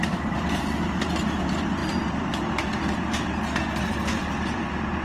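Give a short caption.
Pakistan Railways passenger coaches rolling past as the train pulls out, with a steady rumble and many sharp wheel clicks over the rail joints.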